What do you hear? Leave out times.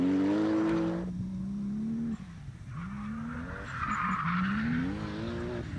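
Toyota 2JZ-GTE twin-turbo inline-six in a Nissan 200SX S13, revving hard again and again as the car drifts.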